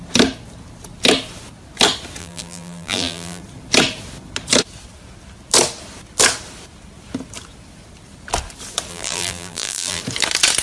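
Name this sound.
slime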